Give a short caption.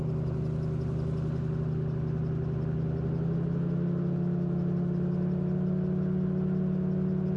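Magni Gyro M16 gyrocopter's engine and pusher propeller droning steadily in cruise, heard from the open cockpit.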